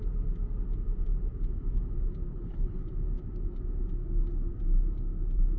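Car driving at road speed, heard from inside the cabin: a steady low rumble of tyres and engine.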